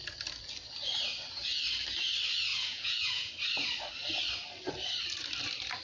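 A hand scraping and rubbing a crumbly food mixture around a stainless steel plate, in uneven scratchy strokes with a few small clicks against the metal.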